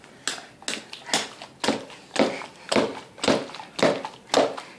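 A toddler laughing in short, breathy bursts, about two a second, repeated evenly.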